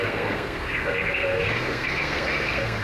Witkiewicza, Szczecin, Poland
At the pedestrian crossing.
21 November 2010